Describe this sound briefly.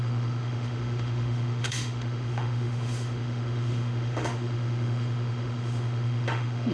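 Scattered light clicks and taps of a Tollamark MD-830 metal detector's plastic fittings and metal shaft being handled and fitted together.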